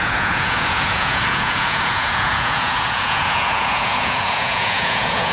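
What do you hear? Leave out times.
Jet airliner engines running as landing aircraft roll along the runway.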